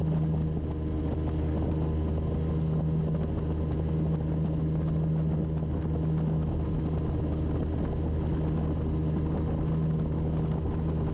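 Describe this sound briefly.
Outboard motor of a flats skiff running at a steady cruise, its pitch holding even, with a rush of wind and water under it.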